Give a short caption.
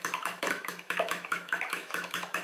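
Fork rapidly beating egg wash in a ceramic bowl, the metal tines clinking fast against the bowl.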